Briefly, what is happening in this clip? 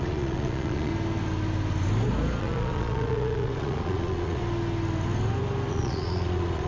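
Kawasaki FH661V 22 hp V-twin engine on a John Deere Z810A zero-turn mower starting right at the outset. It runs with its speed rising and falling several times as the throttle lever is worked, now that the choke and throttle cables are hooked up the right way round.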